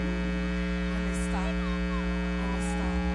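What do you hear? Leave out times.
Steady electrical mains hum, a constant buzz of stacked low tones, with faint voices from the crowd in the background.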